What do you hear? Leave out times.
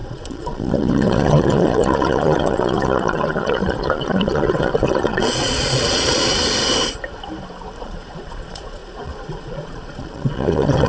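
Scuba diver breathing through a regulator underwater.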